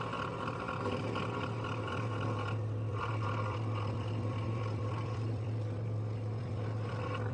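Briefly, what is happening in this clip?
Scroll saw running with a steady motor hum, its blade cutting through a wooden workpiece; the cutting noise swells and fades, with a few brief dips, as the piece is fed and turned along the curves.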